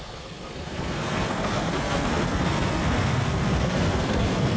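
Storm wind buffeting the microphone: a dense, rumbling rush of gusts that grows louder about a second in and then holds.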